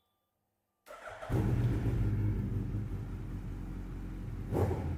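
2015 Suzuki Hayabusa's inline-four engine coming in suddenly about half a second in, then running steadily with a deep note, blipped twice near the end.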